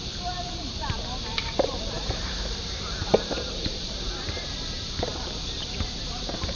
Next to the tennis court, Cicada cry